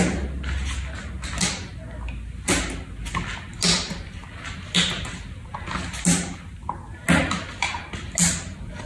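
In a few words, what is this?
paintbrush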